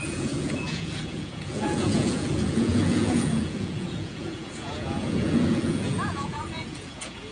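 Diesel engine of a tractor-trailer truck rumbling as it manoeuvres, swelling louder twice as the driver pulls the rig forward.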